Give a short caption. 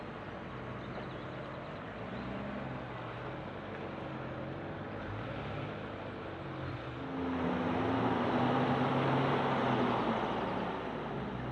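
Off-road 4x4 engines running at low speed, their pitch rising and falling as the vehicles crawl over rough terrain.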